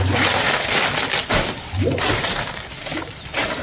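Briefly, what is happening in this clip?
Birds calling with soft, low coos a few times, over steady rustling and irregular clicking.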